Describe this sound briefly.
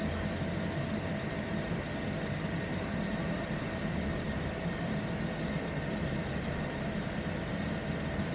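Peak Tram funicular car running down its track, heard from inside the car: a steady rumble.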